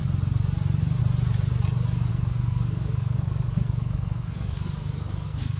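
Engine running steadily with a low, pulsing hum. Near the end, one short shrill cry from a baby macaque.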